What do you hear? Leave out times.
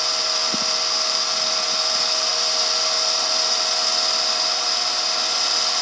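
A steady mechanical whir with hiss and several fixed whining tones, like a small motor running without a break.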